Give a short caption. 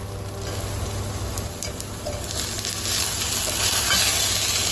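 Okonomiyaki batter of cabbage and oatmeal sizzling in a hot nonstick frying pan, with small clicks and scrapes of a spatula pressing it. A short, louder burst of sizzling comes late on, over a steady low hum.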